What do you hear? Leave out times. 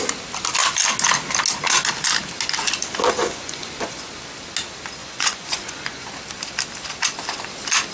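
Small screwdriver backing screws out of a vintage Micronauts Microtron's plastic body, with light, irregular clicks and taps of metal on plastic as the toy is turned and handled.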